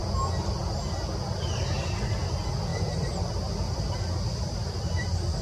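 Forest ambience: a steady high-pitched insect drone with a few faint, short bird chirps over a low rumble.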